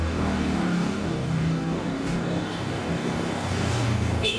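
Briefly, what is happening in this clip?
Passing road traffic, low engine rumble rising and falling.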